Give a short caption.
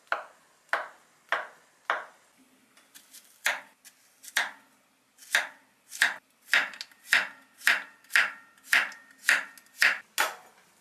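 Kitchen knife striking a wooden cutting board.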